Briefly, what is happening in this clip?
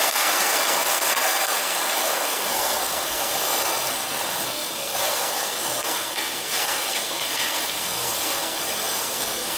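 TIG (tungsten inert gas) welding arc burning steadily while filler wire is fed by hand into the weld pool: an even hiss.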